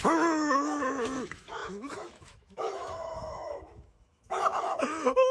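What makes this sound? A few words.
dog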